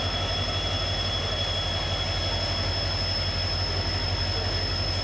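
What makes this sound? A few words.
diesel locomotive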